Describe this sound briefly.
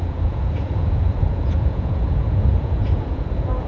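Low rumble of a Seoul Subway Line 1 electric train at the Hangang Railway Bridge, growing steadily louder as the train comes on.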